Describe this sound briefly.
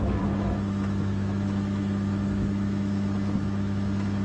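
Hydraulic alligator shear's power unit running steadily.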